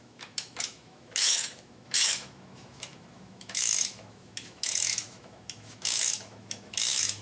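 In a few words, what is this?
ratchet wrench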